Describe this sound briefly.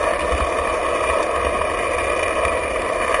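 Skateboard wheels rolling steadily over asphalt, with wind buffeting the microphone.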